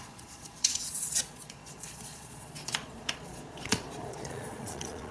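Small plastic clicks and a short scrape from a Nest E Heatlink being handled as the insulating tab is pulled out from under a AA battery terminal. There are scattered sharp clicks, with the scrape about a second in.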